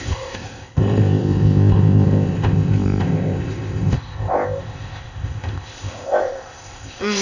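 The engine of a Thwaites site dumper running steadily, followed by a quieter stretch with two short sharp calls. Near the end a two-stroke Gas Gas MC65 motocross bike engine comes in loud and revs up and down.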